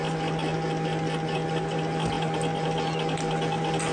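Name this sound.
machine hum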